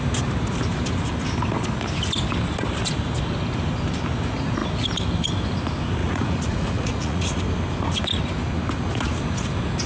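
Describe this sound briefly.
Tennis rally.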